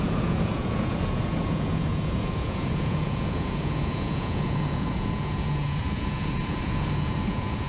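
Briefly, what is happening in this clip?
Electric motor and propeller of an RC model plane, heard from the plane's onboard camera with wind rushing past.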